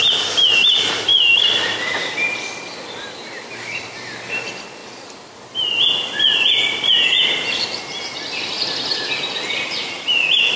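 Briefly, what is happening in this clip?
Woodland songbirds singing.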